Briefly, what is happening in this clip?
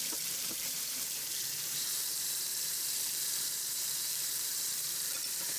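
Small aluminium parts clinking and clattering as they are handled.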